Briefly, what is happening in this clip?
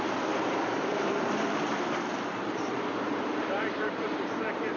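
Several sport modified dirt-track race cars' V8 engines running hard around a dirt oval. The engines blend into one loud, steady sound whose pitch shifts as cars pass close by.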